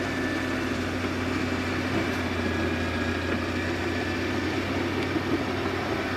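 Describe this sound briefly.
Caterpillar D6D bulldozer's diesel engine running steadily while working, with a thin high whine over the engine note.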